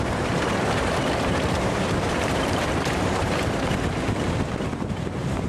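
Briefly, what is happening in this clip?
Wind buffeting the microphone as the camera travels fast down a gravel road.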